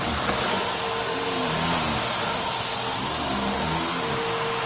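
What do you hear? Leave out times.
Upright vacuum cleaner running steadily over a rug.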